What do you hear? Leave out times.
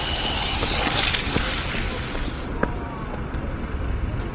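Electric drive motors and gearing of a motorized LEGO Technic McLaren P1 RC car, whining and rising in pitch as it accelerates hard, with tyre rumble on asphalt.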